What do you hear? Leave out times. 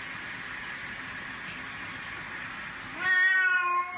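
A wet black-and-white cat meowing during its bath.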